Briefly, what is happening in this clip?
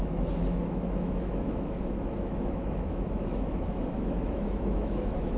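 Madrid Metro Line 9 train 8427 running along the line: a steady rumble of wheels and traction.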